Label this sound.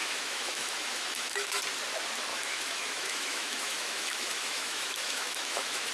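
stream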